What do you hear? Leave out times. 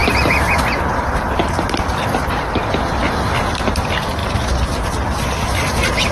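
Mute swans and cygnets preening: faint rustling of feathers with scattered soft clicks as bills work through the plumage.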